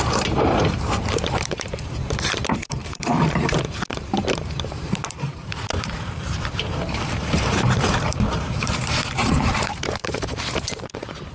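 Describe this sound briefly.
Torque wrench with a socket tightening the rear wheel hub's mounting bolts: irregular ratchet clicks, metal knocks and scrapes of the tool working on the bolts, over a steady low hum.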